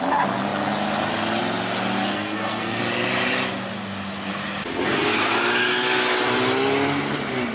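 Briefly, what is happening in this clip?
Turbodiesel pickups and SUVs accelerating hard in drag racing passes, engines revving with their pitch rising and falling again and again. The sound changes abruptly a few times between passes.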